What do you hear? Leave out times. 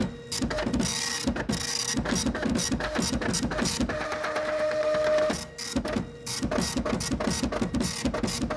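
Rapid, uneven mechanical clicking and rattling over a steady hum.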